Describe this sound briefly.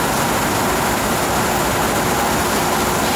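Steady machinery noise of a glass-processing factory line, a loud even hiss with a faint hum of motors.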